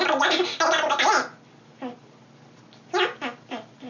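A man's voice making a wordless vocal noise lasting about a second and a half, followed by a few short vocal sounds near the end.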